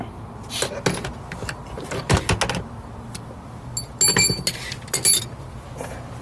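Metal hand tools clinking and clattering as a socket and ratchet are handled: a string of separate sharp knocks and clinks, a few with a short metallic ring, the loudest about two and about five seconds in.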